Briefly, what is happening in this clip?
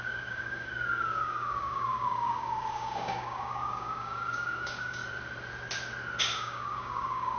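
Emergency vehicle siren wailing.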